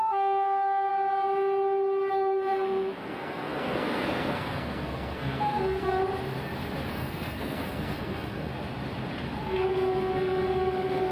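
Indian Railways WAG-7 electric locomotive sounding its horn in a long blast of about three seconds, then the rush of the locomotive passing close and the steady rumble and clatter of its freight wagons. A short toot comes about five seconds in, and another long horn blast starts about nine seconds in.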